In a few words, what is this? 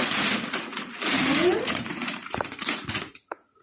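wrapping paper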